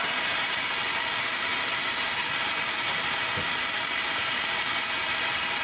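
Propane hand torch burning with a steady hiss, the flame held on a lead jig head to heat it.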